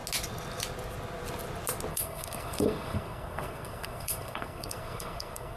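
Plastic scale and metal frame of a small pocketknife clicking and tapping as the scale is handled and pressed onto the knife to test the fit. A handful of sharp clicks come at uneven intervals, with one duller knock about halfway.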